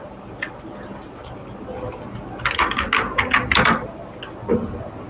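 Typing on a computer keyboard: a few faint keystrokes, then a quick run of about ten keystrokes about two and a half seconds in.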